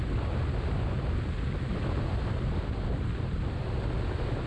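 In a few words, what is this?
wind noise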